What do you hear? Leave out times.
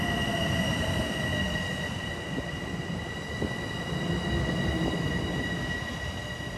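Long Island Rail Road electric multiple-unit train running into the station, with heavy wheel-and-rail rumble under a steady high electric whine.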